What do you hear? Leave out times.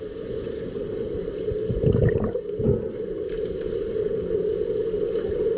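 Muffled underwater swimming-pool ambience, heard through a submerged camera: a steady hum with scattered knocks.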